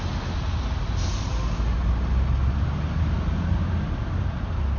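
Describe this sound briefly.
Diesel buses and cars idling and creeping through queued traffic: a steady low engine rumble.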